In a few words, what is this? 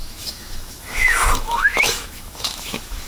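whistle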